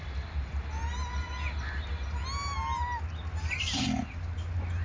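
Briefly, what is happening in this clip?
Birds calling throughout.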